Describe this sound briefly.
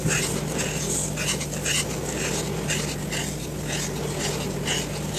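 Wool yarn being wound round a small piece of cardboard for a tassel.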